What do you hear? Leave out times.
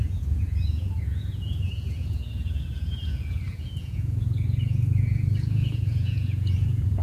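Small birds chirping and twittering over a steady low rumble of wind on the microphone.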